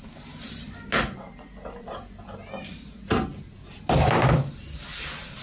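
Handling noise from fabric and tools on a cutting table, with a few sharp knocks: one about a second in, another about three seconds in, and a louder cluster of knocks around five seconds.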